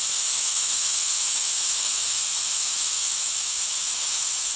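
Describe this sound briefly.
A steady high hiss throughout.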